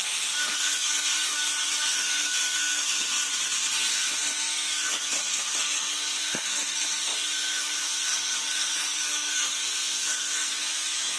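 Electric angle grinder switched on, spinning up in pitch, then running with a steady whine as its abrasive disc grinds the end of a round steel pipe, throwing sparks.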